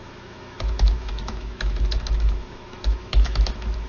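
Computer keyboard keys clicking as a short word is typed, a handful of separate keystrokes starting about a second in, each with a dull low thud.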